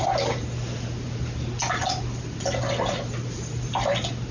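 A drink poured from a can into a cup in four short, faint pours.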